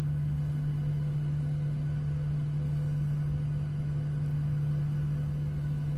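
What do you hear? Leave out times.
Boeing 737 cabin noise while taxiing: a steady low hum from the engines and cabin systems, with a rumble underneath.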